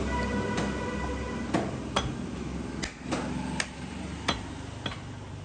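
A butcher's knife striking a wooden chopping block while cutting beef: about ten sharp, irregular knocks.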